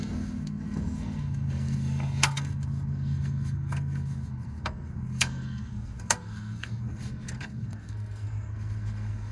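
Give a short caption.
Low steady drone of a running vehicle engine, shifting pitch a few times. Over it come scattered sharp metallic clicks of pliers working the spring clamp on the lower radiator hose.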